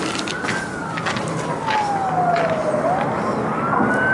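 Emergency vehicle siren wailing: a single tone that climbs and falls slowly, peaking about a second in and again near the end.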